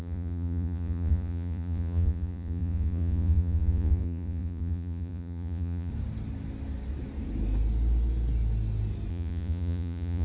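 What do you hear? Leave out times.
Car pulling away from a standstill and driving on, heard from inside the cabin.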